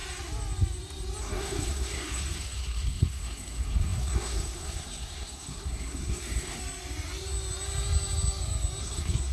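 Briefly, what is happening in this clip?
Hubsan X4 micro quadcopter's small motors and propellers whining in flight, the pitch wavering up and down as the throttle changes. Low rumbling wind noise on the microphone runs underneath.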